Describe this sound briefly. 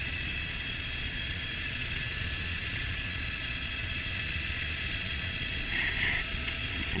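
Helicopter in flight heard from inside the cockpit: a steady high turbine whine over the low rumble of the rotor.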